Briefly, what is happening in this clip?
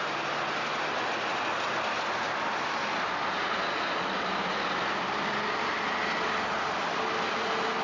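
Heavy trucks passing close by on a highway.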